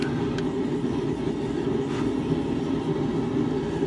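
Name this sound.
quenching steel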